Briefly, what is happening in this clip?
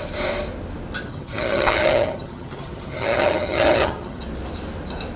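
Bandsaw's open blade wheel and blade being handled and turned by hand while the blade tracking is adjusted. There are a few sharp clicks.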